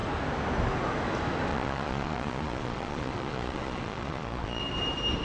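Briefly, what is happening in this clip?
Steady rumble of traffic on a busy city street.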